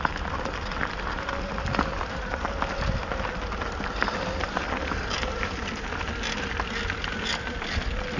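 Mountain bike riding on a gravel forest track: wind buffeting the camera microphone and tyres rolling over gravel, with many small clicks and rattles from the bike and a faint steady whine.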